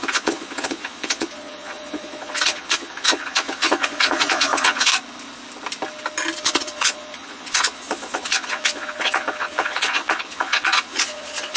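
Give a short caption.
Sped-up kitchen handling sounds: a rapid, irregular run of clicks, knocks and rustles as tortilla dough is pressed flat by hand, flour is sprinkled from a paper bag and a wooden rolling pin works the dough on the worktop.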